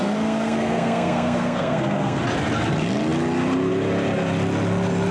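Mud truck's engine revving hard twice, about three seconds apart, each time rising in pitch and then holding, as the lifted pickup drives through a mud pit with its tires throwing mud.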